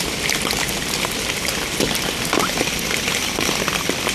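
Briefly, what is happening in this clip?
Steady rain: a continuous hiss with many close, sharp drop impacts, growing denser for short spells now and then.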